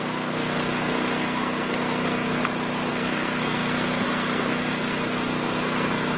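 Powerhouse 11000ES portable generator's engine running at a steady speed.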